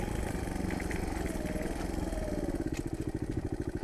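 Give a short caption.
Suzuki DR200's single-cylinder four-stroke engine pulling the motorcycle along a trail, revs rising and falling with the throttle.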